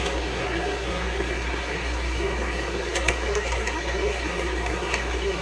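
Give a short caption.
Steady machine hum with a few faint clicks and taps as the resin vat is seated and its thumb screws are tightened by hand on an Anycubic Photon LCD resin printer.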